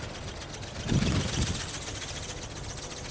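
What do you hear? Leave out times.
Brushless electric motor and gear train of a small flapping-wing ornithopter buzzing steadily in flight.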